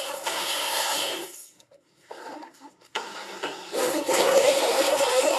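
Electric hand drill boring into wood, the motor whining as the bit chews out chips. The drilling stops about one and a half seconds in, then starts again about a second and a half later and runs on until near the end.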